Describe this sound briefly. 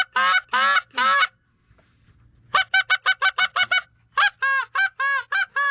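Canada goose honking and clucking, loud and close: runs of quick, clipped clucks alternate with slower, longer honks, with short pauses between the runs.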